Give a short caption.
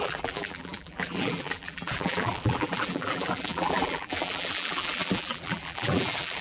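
Bubble wrap and plastic packaging rustling and crinkling as it is handled by hand.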